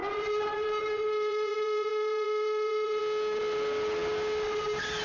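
Siren finishing its rise in pitch and holding a steady, loud tone rich in overtones. About four and a half seconds in, a hissing noise with a falling whistle joins it.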